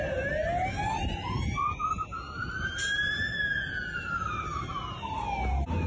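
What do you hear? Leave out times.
Australian fire engine siren in wail mode, its pitch sweeping slowly up and down.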